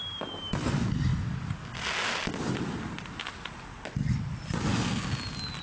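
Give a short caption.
Fireworks display.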